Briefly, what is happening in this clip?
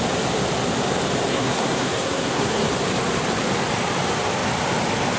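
Waterfall pouring over a wide rock ledge into a pool: a steady, loud rush of falling water.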